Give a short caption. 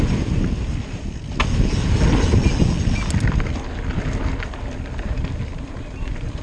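Wind rushing over the microphone and mountain bike tyres rolling over grass, dirt and gravel, as a steady rumble.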